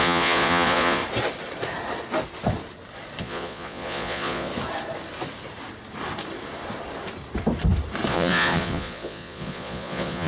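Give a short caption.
Heavy sacks being pulled and shifted on a bench: irregular rustling and scraping of the sack cloth, broken by a few dull knocks.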